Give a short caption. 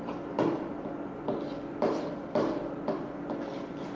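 Stirring slime (PVA glue mixed with sodium tetraborate) in a small plastic bowl.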